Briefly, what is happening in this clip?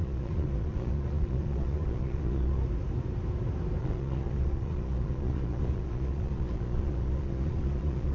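R62A subway train running along the track, heard from inside the front car: a steady low rumble with a constant hum.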